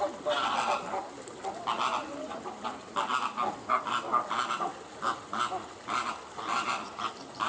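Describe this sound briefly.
Flamingos honking.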